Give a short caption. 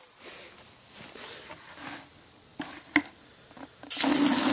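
Water spraying from a garden hose nozzle into a plastic bucket.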